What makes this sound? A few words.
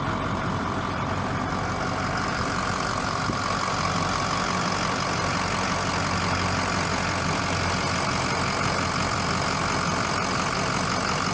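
diesel engine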